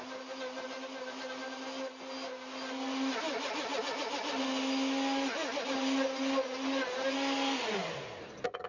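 Wood router in a shop-built mortising machine running steadily while plunging mortises into a board, its whine wavering briefly where the bit takes load. Near the end it switches off and winds down with a falling pitch.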